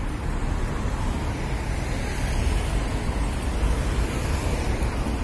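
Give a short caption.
Steady city street noise dominated by road traffic, with a deep, even rumble.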